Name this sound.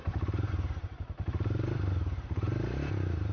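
motorcycle engine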